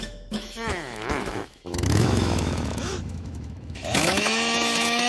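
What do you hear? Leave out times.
Maruyama two-stroke chainsaw revving up and down.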